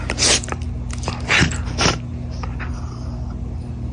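A Scottish terrier puppy and a West Highland white terrier play-fighting with their mouths: three short noisy dog sounds in the first two seconds.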